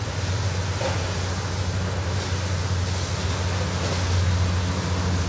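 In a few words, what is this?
wind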